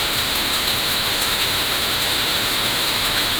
青蛙ㄚ 婆的家, 埔里鎮桃米里 - Rain
Rain
Binaural recordings
Sony PCM D100+ Soundman OKM II